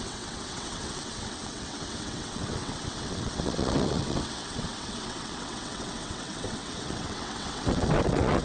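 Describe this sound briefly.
Turbine helicopter running on the ground with its main rotor turning.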